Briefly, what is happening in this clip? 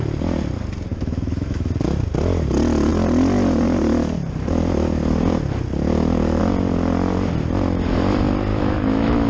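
Motocross bike engine heard close up from the bike itself, revving hard and falling away again and again as the rider accelerates, shifts and rolls off around the dirt track.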